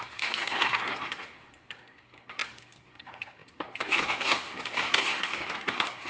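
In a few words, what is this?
window film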